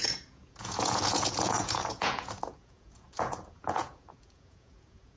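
Metal chains, charms and beads of a pile of costume jewelry jingling and clinking as hands rummage through it and pull a beaded bracelet free. A run of rattling in the first few seconds, then two sharp clicks about half a second apart.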